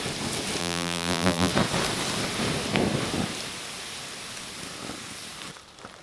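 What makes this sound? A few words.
doused campfire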